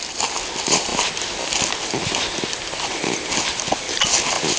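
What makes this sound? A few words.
footsteps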